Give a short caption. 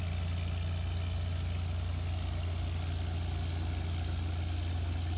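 Diesel engines of antique crawler bulldozers running steadily, as an Allis-Chalmers crawler dozer pushes a blade-load of dirt.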